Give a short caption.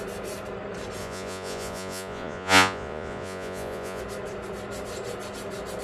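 A sanding stick rubs lightly over the glued seam of a 1/25-scale model car tire in rapid, even strokes, taking down the raised seam.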